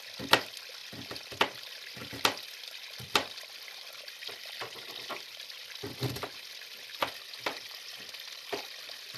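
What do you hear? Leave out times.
Chef's knife cutting an onion on a plastic cutting board.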